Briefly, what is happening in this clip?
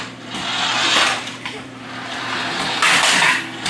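Small remote-control toy car's electric motor whirring unevenly as it drives across a wooden floor.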